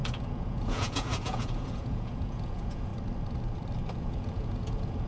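Steady low rumble of cockpit noise in a Boeing 737 taxiing with its engines at idle. A short cluster of sharp clicks comes about a second in.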